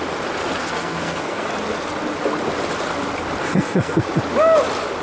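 Steady rushing of a shallow mountain river running over rocks. About three and a half seconds in, a person gives four quick gasping breaths, then a short rising-and-falling cry, both louder than the water.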